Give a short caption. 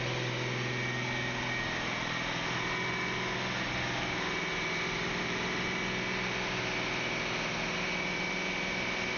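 Cummins QSC 600 hp marine diesel engine, an inline six, running steadily under load while the boat is under way, heard up close through the open engine hatch. It is a loud, even drone with a faint high whine above it.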